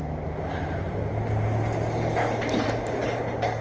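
Road traffic passing close by: a vehicle's engine hum and tyre noise, pretty loud and steady, easing off near the end.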